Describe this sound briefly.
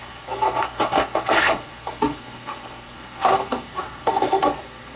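Handling noise from a pendulum-and-lever oscillator rig as a single spring is fitted: clusters of clicks and clatter.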